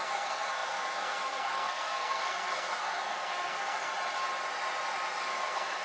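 Propane torch flame hissing steadily as it heats a copper pipe joint for soldering aluminum to copper.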